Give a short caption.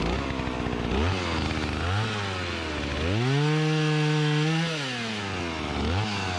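Old Stihl 041 AV Super two-stroke chainsaw.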